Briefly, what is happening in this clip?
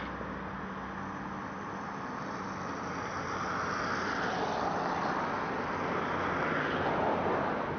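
Cat 345C hydraulic excavator's diesel engine running, with the steel bucket scraping dirt along the edge of a trench.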